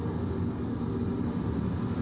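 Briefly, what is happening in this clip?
City street traffic noise with car horns, heard from a film soundtrack played over room speakers.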